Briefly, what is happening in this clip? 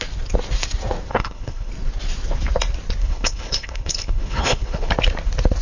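Close-miked ASMR eating sounds: a person chewing and biting spoonfuls of cream-topped cupcake, with many small wet clicks and smacks.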